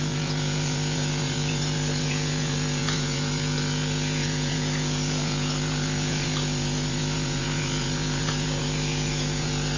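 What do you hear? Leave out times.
Steady electrical mains hum with a layer of hiss on the webcam's audio feed, unchanging throughout, with a few faint scattered ticks.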